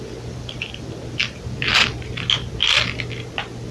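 Small jelly bean package being opened and handled to get a bean out: a run of irregular crinkles and clicks, loudest about two and three seconds in.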